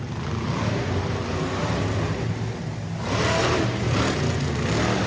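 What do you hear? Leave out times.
Monster truck engine revving hard in repeated throttle surges that rise and fall.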